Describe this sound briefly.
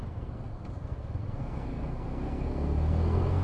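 Sport motorcycle engine pulling away and accelerating.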